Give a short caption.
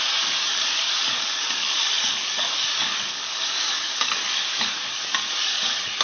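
Chopped onions, tomatoes and green chillies sizzling steadily in an open aluminium pressure cooker while a long perforated metal spatula stirs and scrapes the pan.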